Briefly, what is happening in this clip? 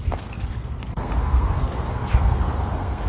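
Footsteps on a leaf-strewn cemetery path, irregular steps and crunches.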